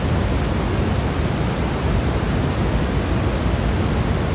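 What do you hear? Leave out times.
Steady pink noise.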